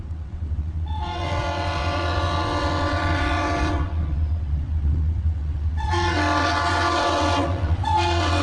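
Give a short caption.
Florida East Coast diesel freight locomotive approaching and passing a grade crossing, sounding four horn blasts, the last two close together.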